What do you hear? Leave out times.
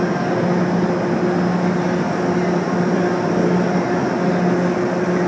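Indoor skydiving vertical wind tunnel running: a steady rush of high-speed air from its fans, with an even low hum under it.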